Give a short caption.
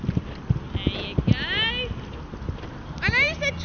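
A horse's hooves thudding on grass turf as it canters.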